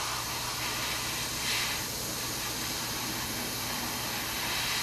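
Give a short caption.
Gravity-feed airbrush hissing as it sprays dark gray paint.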